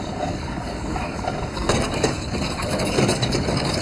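A light box truck driving slowly over a rough, potholed dirt road, its engine running and its body rattling, with a few sharp knocks about two seconds in.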